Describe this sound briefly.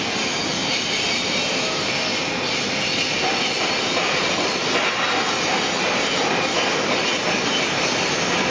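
Loud, steady, harsh machinery noise: a dense rasping hiss with no clear rhythm or tone.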